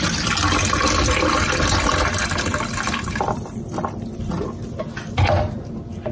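Kitchen tap water running for about three and a half seconds, then turned off. Near the end comes one sharp click as a hand-held can opener bites into the lid of a tin.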